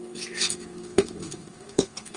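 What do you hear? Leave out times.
Plastic K'NEX rods snapping into connectors by hand: a string of sharp, short clicks at irregular intervals, under a faint steady hum.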